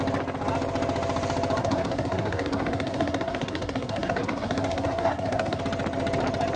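A wooden motorboat's engine running steadily under way, with a rapid, even knocking beat.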